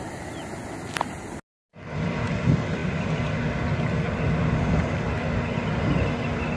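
Wind on the microphone over the steady hum of a boat motor. After a short dropout about one and a half seconds in, the motor hum comes back louder.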